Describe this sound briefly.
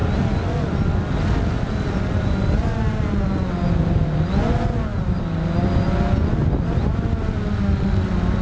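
Storm X3 drone's electric motors and propellers whining, heard through its onboard camera.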